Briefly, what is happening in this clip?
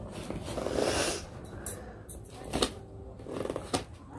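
Scissors and hands working at the packing tape on a cardboard shipping box: scattered clicks, scrapes and rustles of blades and fingers on tape and cardboard.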